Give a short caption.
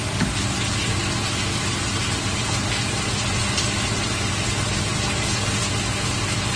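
Pork belly cubes frying in a pan, a steady sizzle with a few faint crackles, over the steady hum of an electric box fan.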